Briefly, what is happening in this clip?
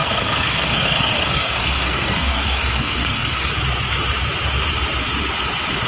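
Ford Endeavour's diesel engine idling steadily during an engine carbon-cleaning treatment, with the cleaning machine's hose feeding into the air intake, and a few short knocks.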